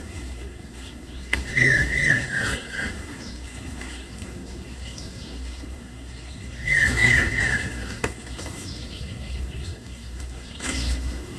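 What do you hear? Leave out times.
A bird calling in three short bouts, each a quick run of chirps stepping down in pitch, over a faint steady background, with a few scattered knocks.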